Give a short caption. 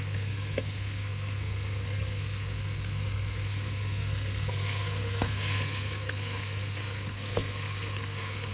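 Chopped onion sizzling as it fries in an aluminium pot, stirred with a wooden spoon that clicks and scrapes against the pot.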